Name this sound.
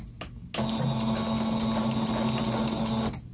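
sewing machine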